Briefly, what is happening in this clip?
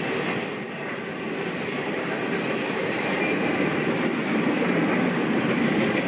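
Freight train cars rolling past close by, a steady loud rumble and rattle of wheels on the rails, with a thin wheel squeal at times.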